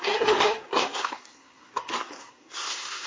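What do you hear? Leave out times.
Clear plastic bag crinkling and rustling in irregular bursts as it is carried and handled.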